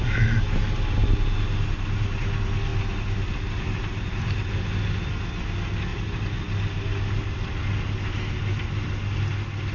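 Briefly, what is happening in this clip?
Beko front-loading washing machine's drum and motor running through the interim spin between the wash and the first rinse: a steady low hum that slowly winds down and gets quieter as the drum slows.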